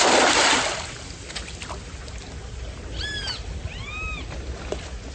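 A cast net splashes down onto the stream, a short rushing splash lasting about a second. About three and four seconds in, an animal gives two short high calls that rise and fall.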